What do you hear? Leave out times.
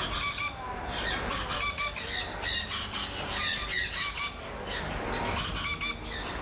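Parrots squawking and screeching in many short, harsh calls.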